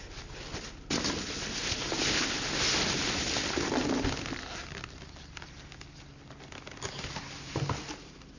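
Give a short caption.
Foam packing peanuts and crumpled kraft paper rustling and crinkling as a cardboard shipping box is unpacked by hand, in uneven bursts with quieter pauses between.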